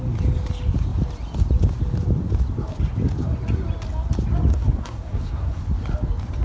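Footsteps on a concrete sidewalk as an adult and a toddler walk, over a constant low rumble on the microphone. A child's faint babbling comes through now and then.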